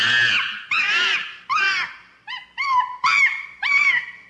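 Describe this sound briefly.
Gibbon calling.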